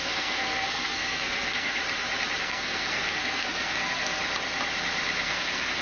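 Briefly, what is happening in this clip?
Sawmill saws running steadily as timber is cut: a continuous machine drone with a steady whine.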